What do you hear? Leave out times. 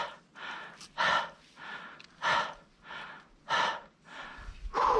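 A climber's heavy, rhythmic breathing close to the microphone.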